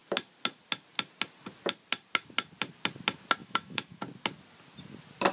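Hammer tapping hand stitching flat on a leather saddle billet, about four quick strikes a second that stop a little past halfway, followed by one louder knock near the end.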